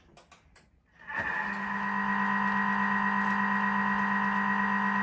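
Thermomix motor starting about a second in and running steadily on speed 3, a hum with a high whine, stirring and warming the chocolate-hazelnut spread mix. A few light clicks of the selector dial come just before it starts.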